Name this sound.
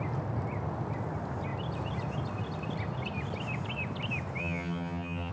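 bird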